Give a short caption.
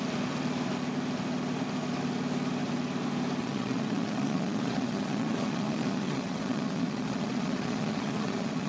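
The sawmill's 350 cubic-inch Chevrolet car engine running steadily at a constant speed.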